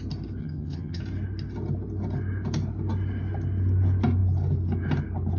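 Small metal screws being threaded by hand into the metal case of a Jefferson mystery clock: light, scattered metallic clicks and scrapes.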